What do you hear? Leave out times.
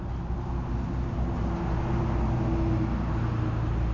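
A motor vehicle's engine running, with a low hum that grows gradually louder as it approaches along the road.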